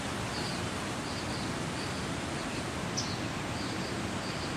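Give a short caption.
Outdoor ambience: a steady rushing hiss.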